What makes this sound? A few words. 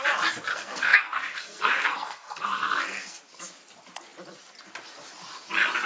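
puppy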